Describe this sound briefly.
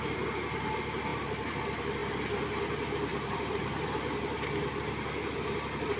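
Engine of a sand-piling rig running steadily at a constant speed.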